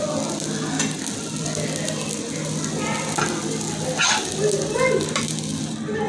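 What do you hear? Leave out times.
Egg omelette sizzling gently in oil on a black griddle pan.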